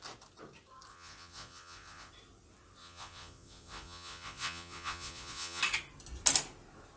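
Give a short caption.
A knife cutting through the crisp deep-fried crust of a lilva kachori: faint crackling and crunching.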